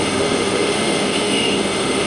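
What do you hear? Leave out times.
Warco WM180 mini lathe running steadily while its tool takes a heavy 2 mm depth-of-cut turning pass along a small bar, the motor and spindle sound mixed with the sound of the cut.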